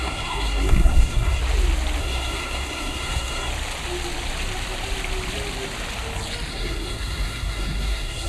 clervaux, fountain
A water fountain at the beginning of the towns small traffic free zone. The sound of the water and children running around, screaming in local tongue and playing catch me.
Recorded in the early evening on a warm windy summer day.
Clervaux, Springbrunnen
Ein Springbrunnen am Beginn der Fußgängerzone der Stadt. Das Geräusch von Wasser und rennenden Kindern, im lokalen Dialekt rufend und Fangen spielend. Aufgenommen am frühen Abend an einem warmen windigen Sommertag.
Clervaux, jet d’eau
Une fontaine qui crache son jet à l’entrée de la zone piétonne de la ville. Le bruit de l’eau et des enfants qui courent, s’interpellent dans le dialecte local et jouent au chat et à la souris. Enregistré tôt le matin, un jour d’été chaud et venteux.
Projekt - Klangraum Our - topographic field recordings, sound objects and social ambiences